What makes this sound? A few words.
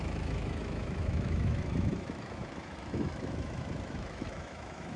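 diesel engine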